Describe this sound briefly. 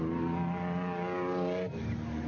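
Engines of off-road 4x4 racing prototypes revving hard as they drive through the mud.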